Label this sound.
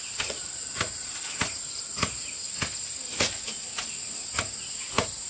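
insects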